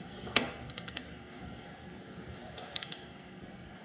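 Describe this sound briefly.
Click-type torque wrench on a BMW R1200RT final drive plug: a few light clicks.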